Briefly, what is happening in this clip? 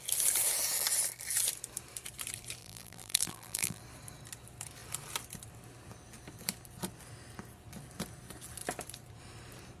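Plastic tear-strip seal and wrapping being pulled and torn off a hard plastic toy capsule ball, with crinkling and scattered small clicks and taps against the shell. The tearing comes in bursts.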